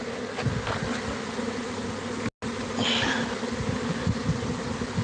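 A honeybee swarm that has lost its queen, buzzing in a steady hum with scattered handling bumps. The audio cuts out completely for a moment about two and a half seconds in, and a short higher sound follows just after.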